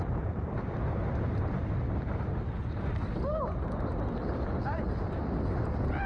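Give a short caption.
Loud, steady wind buffeting on the microphone during a mountain-bike ride on a forest trail.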